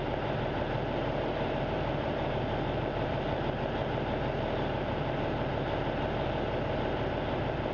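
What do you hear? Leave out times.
Cummins N14 inline-six diesel in a semi-truck idling steadily while warming up after a cold start in near-freezing weather.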